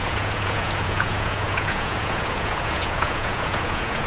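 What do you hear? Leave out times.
Steady rain falling: an even hiss with scattered sharp drop ticks throughout.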